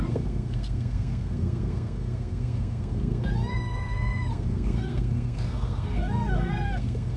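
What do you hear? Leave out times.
Cats mewing.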